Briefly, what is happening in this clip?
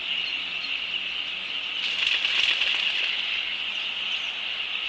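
A steady, high-pitched chorus of wildlife chirring and chirping without pause.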